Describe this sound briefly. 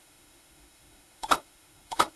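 Computer mouse button clicking.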